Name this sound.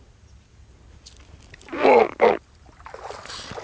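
voice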